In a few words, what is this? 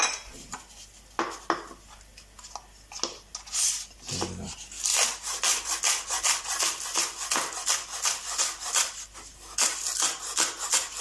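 knife chopping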